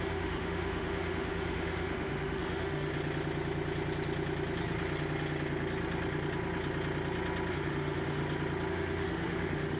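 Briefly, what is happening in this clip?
Kubota L2501 tractor's three-cylinder diesel engine running steadily at low speed, heard close up from the driver's seat.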